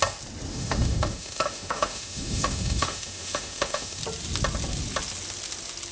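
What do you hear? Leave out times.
Chopped garlic and onion sizzling in oil in a frying pan as they sauté, with a spatula stirring them and scraping and tapping against the pan in repeated short clicks.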